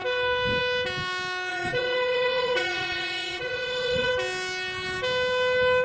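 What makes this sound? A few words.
siren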